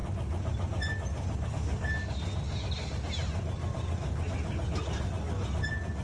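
Small amusement-park ride train running along its track: a steady low rumble from the carriages, with a few short high squeaks on top, about a second in, two seconds in, and again for about a second near the end.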